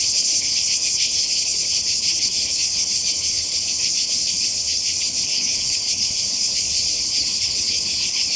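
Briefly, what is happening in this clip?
Chorus of cicadas: a loud, steady, unbroken high-pitched buzz.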